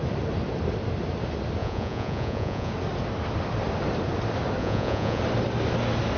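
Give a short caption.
Freight train of autorack cars rolling past, a steady rumble and clatter of steel wheels on the rails.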